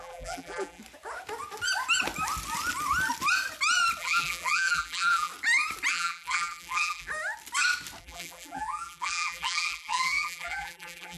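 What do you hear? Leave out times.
A litter of young puppies whining and squealing in a string of short, high, wavering cries.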